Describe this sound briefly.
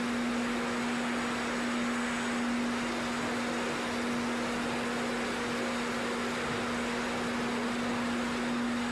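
Steady machine drone of a bottle labelling line running, an even hiss with a constant low hum tone.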